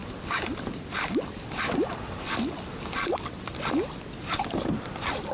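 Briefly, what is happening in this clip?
Small waves lapping against a boat hull.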